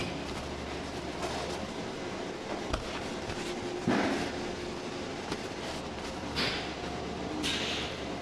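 Paper towel rubbing and blotting a slab of raw meat, heard as a few short rustling swishes, over the steady hum of kitchen machinery. There is a single light knock about two and a half seconds in.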